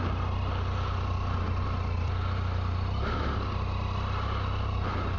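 Motorcycle engine idling with a steady low drone, which cuts off abruptly near the end.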